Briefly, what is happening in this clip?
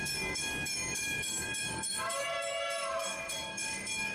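An old hybrid-type railway crossing bell ringing steadily.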